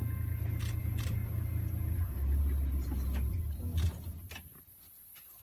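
Safari vehicle's engine idling with a steady low rumble, then cut off about three and a half seconds in, with a few light clicks and knocks.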